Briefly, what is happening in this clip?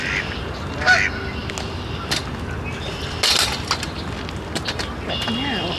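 Waterfowl calling.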